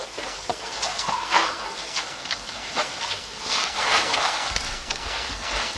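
Elephant herd drinking at a waterhole: water splashing and sloshing from their trunks, with scattered knocks and clicks and a couple of longer swishes, about one and a half seconds in and again about four seconds in.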